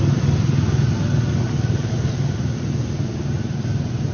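A motor vehicle engine idling steadily, a low rumble with a thin high whine above it.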